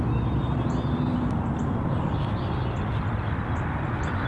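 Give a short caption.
Steady outdoor field ambience: an even low rumble with faint, short, high chirps scattered through it.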